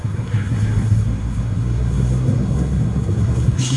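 A passing motor vehicle: a low rumble that swells and then holds, with a brief higher hiss near the end.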